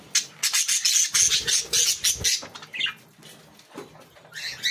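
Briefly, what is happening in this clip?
A small flock of budgerigars chirping and chattering.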